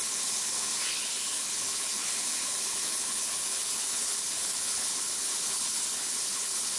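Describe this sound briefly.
Steady running noise of a steel-bar straightening and peeling line.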